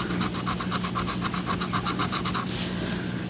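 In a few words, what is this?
scratch-off ticket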